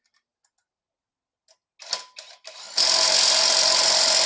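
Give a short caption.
Cordless impact wrench hammering wheel nuts tight.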